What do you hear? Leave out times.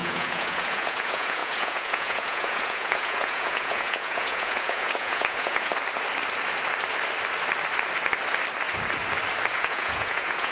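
Theatre audience applauding, a dense and steady clapping that holds at the same level throughout.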